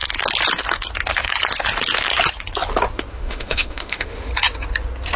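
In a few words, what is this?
plastic wrapper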